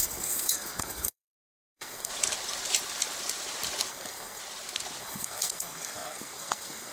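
Rustling and sharp clicks of a phone being handled right against the microphone. After a short dropout there is a faint steady rush of river water with scattered clicks and a brief cluster of louder clicks a little past the middle.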